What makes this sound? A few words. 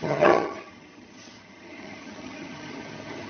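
dog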